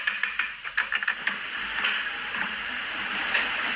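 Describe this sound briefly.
Woodworking shop noise: a steady hiss with runs of quick, evenly spaced ticks or taps.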